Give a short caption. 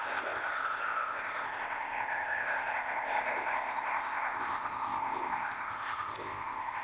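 Brass model steam locomotive of a Canadian Pacific P2 2-8-2 Mikado running along layout track: a steady whirring noise of its motor, gearing and wheels on the rails, with faint voices in the background.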